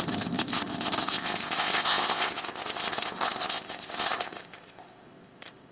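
Clear plastic wrapper of a pack of basketball trading cards being torn off and crinkled. It runs for about four and a half seconds, then dies away.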